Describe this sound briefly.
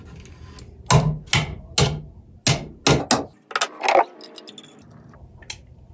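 Screwdriver and pliers clicking and knocking against a steel electrical junction box as its knockouts are worked open. Scattered sharp metallic taps.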